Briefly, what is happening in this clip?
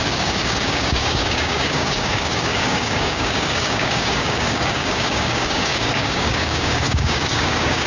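Heavy rain pouring steadily, a dense patter of drops hitting a concrete surface.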